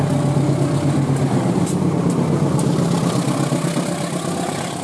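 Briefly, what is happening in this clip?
A level-crossing warning alarm repeats an alternating two-tone signal.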